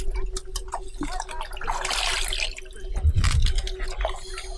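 Hands and a small metal bowl working in wet mud and shallow muddy water: irregular squelching and dripping, with a splash about two seconds in and a low thud a little later.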